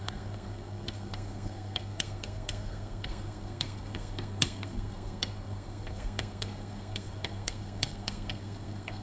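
Chalk writing on a blackboard: a string of short, irregular, sharp taps and clicks as the chalk strikes and strokes the board, over a steady low hum.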